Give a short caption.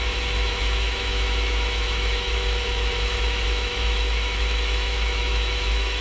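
Rans S-14 light aircraft's engine and propeller droning steadily in cruise flight, with wind rumbling on an outside-mounted microphone.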